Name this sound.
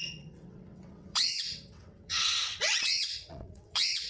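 parakeet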